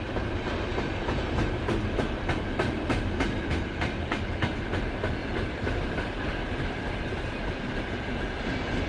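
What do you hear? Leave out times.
Freight wagons of a long mixed freight train (covered hoppers, gondolas, tank cars) rolling past at speed, a steady rumble with runs of quick clickety-clack as the wheel sets cross rail joints, and a thin steady high tone over it.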